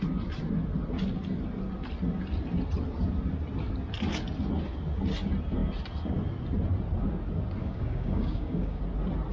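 Steady low rumble of wind buffeting an outdoor microphone, with a few short sharp clicks.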